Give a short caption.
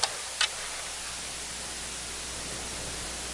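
Steady background hiss with a low hum.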